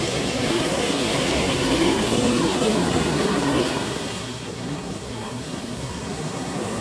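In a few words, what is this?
surf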